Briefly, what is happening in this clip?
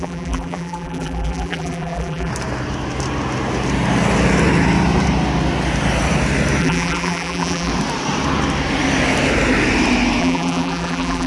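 Road traffic: cars passing on the street alongside.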